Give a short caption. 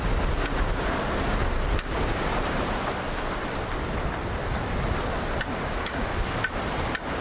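Ocean surf washing onto a beach, with wind buffeting the microphone as a steady low rumble, and scattered sharp clicks throughout.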